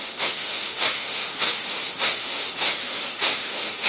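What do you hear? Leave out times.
Kapalbhati pranayama breathing.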